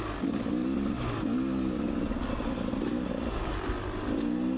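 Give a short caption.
Rieju MR300 two-stroke enduro motorcycle engine revving up and down over and over under load on a rough climb.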